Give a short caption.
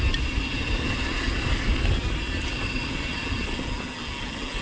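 YT Tues downhill mountain bike ridden fast down a dirt jump trail: a steady rush of wind over the camera microphone mixed with tyre roar on packed dirt and the rattle of the bike.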